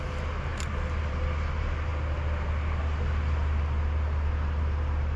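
Steady low rumble under an even hiss of outdoor background noise, with one light click about half a second in.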